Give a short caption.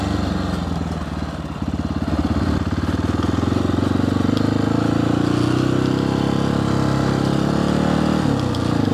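1994 Honda XR650L's single-cylinder four-stroke engine running as the bike is ridden.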